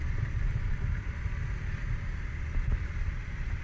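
Boat under way: the engine running with a steady low rumble and water rushing past the hull, with a short knock about three seconds in.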